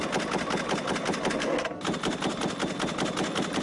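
Automatic machine-gun fire: a fast, steady rattle of shots, many per second, with a short break about two seconds in.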